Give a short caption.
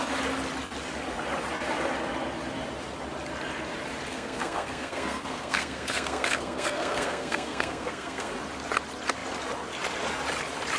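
Lake water sloshing and trickling around a birch-bark box held down in the shallows at the shore.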